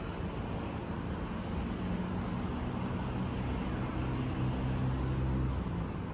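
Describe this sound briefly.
Steady noise of busy multi-lane road traffic, cars and motorcycles passing.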